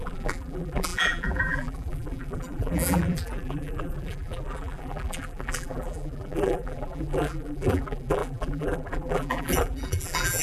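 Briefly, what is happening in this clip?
Close-up eating sounds of two people on chicken and noodles: chewing and biting, with forks and spoons clinking on ceramic plates.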